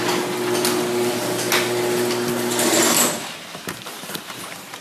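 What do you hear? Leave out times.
A small motor hums steadily with a light rattle.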